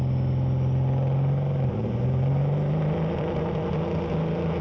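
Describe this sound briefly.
Pro street Peterbilt semi's big diesel engine running at full throttle, hauling a pulling sled. Loud and steady.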